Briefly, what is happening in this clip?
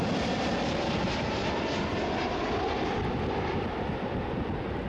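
Delta Air Lines Airbus A330-300 twin-engine jet airliner flying over on its landing approach.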